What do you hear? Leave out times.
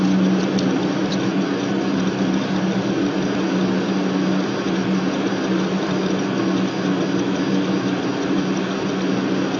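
Steady low hum with a hiss over it.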